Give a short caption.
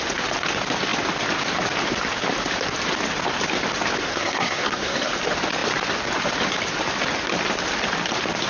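Heavy hail mixed with rain pelting tarmac and parked car bodies: a dense, steady hiss of impacts with many sharp individual ticks standing out.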